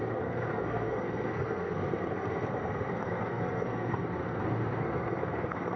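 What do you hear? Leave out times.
Sikorsky S-64 Air-Crane firefighting helicopter flying: steady rotor beat with a thin high turbine whine.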